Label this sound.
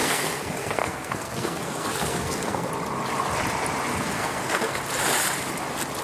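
wind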